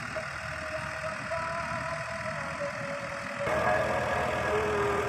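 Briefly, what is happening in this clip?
Fiat 640 tractor's diesel engine running steadily under load as it pulls a laser land leveler over loose soil.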